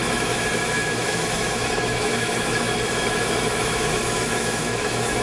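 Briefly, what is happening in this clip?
Bench grinder running with a wire wheel, a tandem brake master cylinder held against it to scour off rust and grime.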